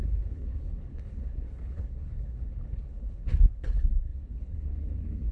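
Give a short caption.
A car driving. It makes a low rumble that swells and fades, with a few sharp knocks.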